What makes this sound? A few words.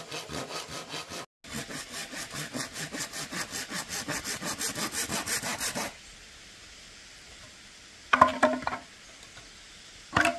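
hand saw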